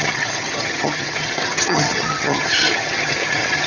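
A spatula stirring and scraping boiled urad dal in a metal kadhai, with a few distinct scrapes about two seconds in. Under it is a faint steady sizzle of the dal cooking down nearly dry.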